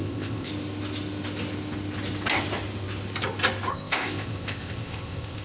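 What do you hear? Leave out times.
Zipper-tape welding machine humming steadily, with clicks and rustling from handling the zipper and fabric.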